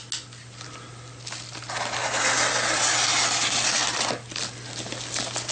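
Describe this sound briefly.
A few sharp clicks.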